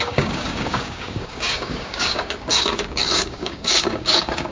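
Small hand ratchet clicking in short back-and-forth strokes, about two a second, while it turns bolts on the engine's valve cover. It starts about one and a half seconds in, after a couple of knocks.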